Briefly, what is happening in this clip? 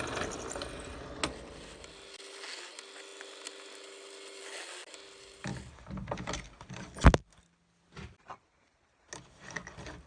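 Power drill boring through a wooden floor board, opening an existing pilot hole out to the diameter of the bolt threads.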